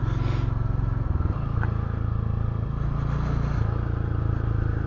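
Royal Enfield Hunter 350's single-cylinder engine running at low road speed, its note shifting a little as the throttle changes about a second in and again around three seconds.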